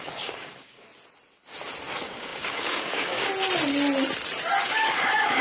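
Rooster crowing in the second half: drawn-out calls that glide in pitch and hold a high note near the end, over faint outdoor background.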